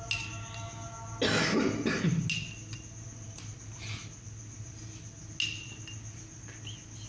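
Metal teaspoon clinking against a porcelain teacup three times, each a short ringing clink, as liquid is spooned out of the cup. A short, loud burst of noise about one and a half seconds in.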